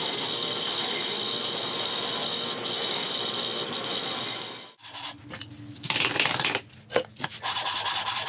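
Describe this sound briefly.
Sanding of the rusty metal parts of a hand plane, in two spells.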